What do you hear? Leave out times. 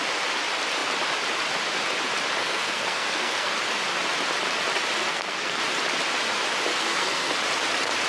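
A steady, even hiss with no pitch, like rain or running water.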